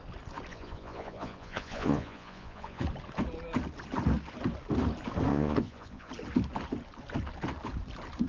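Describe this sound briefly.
Canoe paddles dipping and splashing in a small flowing river, with irregular splashes and knocks and wind on the microphone.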